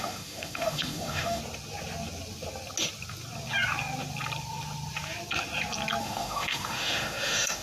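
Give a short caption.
Close-up chewing and wet mouth smacks of someone eating aloo paratha with yogurt and curry, with many short sharp clicks scattered through.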